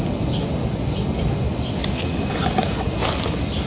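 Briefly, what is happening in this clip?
Steady, high-pitched chorus of insects in the trees and grass, with faint, regular ticking under it for a stretch.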